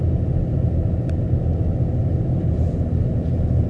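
Car road noise heard from inside the cabin while driving: a steady low rumble of engine and tyres.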